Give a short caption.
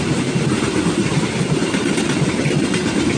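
KA Mataram passenger coaches running past at speed close by: a steady rumble of wheels on the rails.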